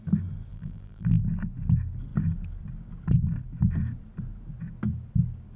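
Irregular knocks and thumps against a small fishing boat's hull as it drifts, over a low rumble, with a few sharper knocks standing out.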